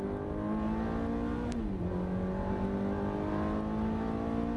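Ferrari sports car engine heard from inside the cabin, accelerating hard: its pitch climbs, drops sharply about two seconds in at an upshift just after a short click, then climbs again as the car pulls through the next gear.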